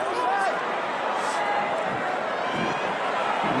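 Stadium crowd noise: a steady hubbub of many voices, with a few faint distant shouts standing out from it.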